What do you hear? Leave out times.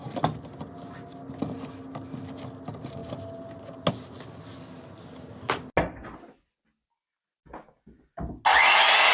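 Gloved hands wrapping electrical tape around a power cord and its steel-mesh strain-relief grip: soft rubbing and crinkling with a few small clicks.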